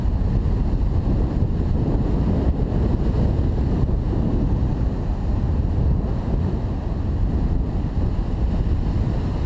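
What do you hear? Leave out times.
Sea surf breaking on a rocky shore, mixed with wind buffeting the microphone; a steady noise without any distinct events.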